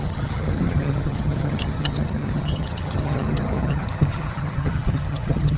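Metal trad climbing gear (carabiners, nuts and cams on the harness rack) clinking in scattered light clicks as protection is handled and placed, with wind rumbling on the microphone.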